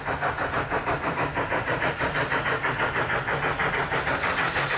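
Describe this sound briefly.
Steam locomotive No. 65, an SECR O1 class 0-6-0, working hard up a gradient: an even rhythm of exhaust beats that grows steadily louder as it approaches.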